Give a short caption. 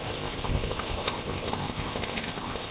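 Steady rush of a flowing mountain stream, with scattered light crackles.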